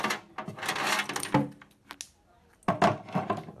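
Hands working audio cables and plug connectors at the back of rack-mounted power amplifiers: rustling with sharp clicks and knocks against the metal chassis, in two spells with a short pause between them.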